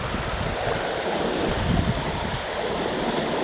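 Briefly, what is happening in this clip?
Steady rush of a small creek running over riffles and pouring out of a culvert.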